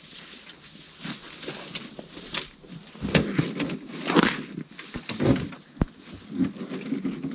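Footsteps crunching and rustling along a forest portage trail, irregular and sparse at first, then denser and louder from about halfway through.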